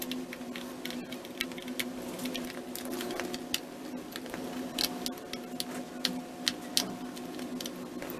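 Small screwdriver turning out the back-cover screws of a plastic PDI DM930 multimeter: scattered faint clicks and ticks of the driver tip and screws in the plastic case as it is handled, over a steady low hum.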